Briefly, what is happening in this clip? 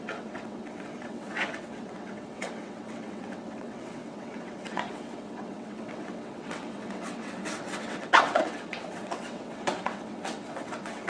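White cardboard box and its inner sections being handled.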